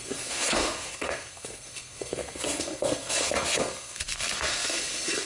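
Slip-on sneakers being pulled onto the feet and set down on a wooden floor: a few soft thumps and scuffs of the soles on the boards, with rustling of the shoes and clothing in between.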